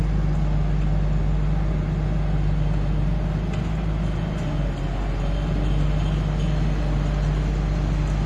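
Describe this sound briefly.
Diesel engine of a Sunward rotary piling rig running steadily: a loud, even low drone.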